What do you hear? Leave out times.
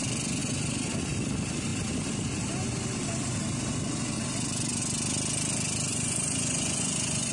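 Motorcycle tricycle's engine running steadily while under way, with wind and road noise, heard from inside the sidecar.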